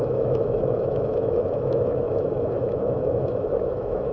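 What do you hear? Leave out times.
Wind rushing over the microphone of a camera mounted on a moving bicycle, with road rumble and small rattles from the bike.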